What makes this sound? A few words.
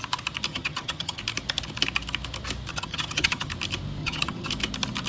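mechanical keyboard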